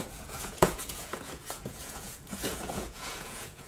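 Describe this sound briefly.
Cardboard shipping box being opened by hand: flaps rustling and scraping.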